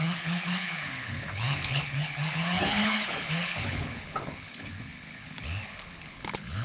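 An engine revving up and down over and over in short bursts, with a few sharp wooden knocks as acacia logs are handled.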